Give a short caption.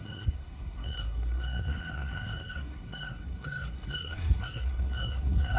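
Squeaky toy squeezed over and over.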